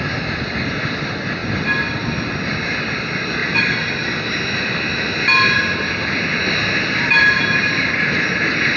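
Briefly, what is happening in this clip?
Essex Terminal Railway No. 9 steam locomotive approaching and passing close by, its running growing louder.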